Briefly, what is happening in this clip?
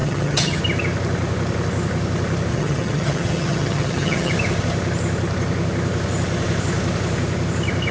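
Suzuki Jimny engine running steadily at constant low revs as it crawls up a rocky rut.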